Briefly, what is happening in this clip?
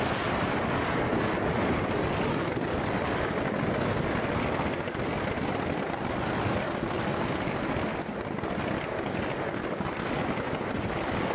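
Firecrackers in a burning Ravan effigy going off in one continuous crackle, without a break.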